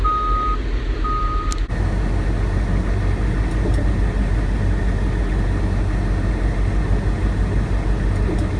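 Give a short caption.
Work truck's engine running, heard from inside the cab.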